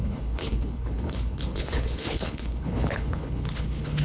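A deck of cards being gathered off a table and shuffled by hand: faint, scattered soft rustles and light taps of card against card.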